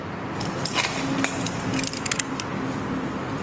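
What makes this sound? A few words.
skirting board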